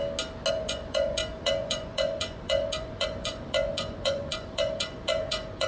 Parque Centrale, Havana, Cuba - Campana busker
Minimalist busker playing campana (cowbell).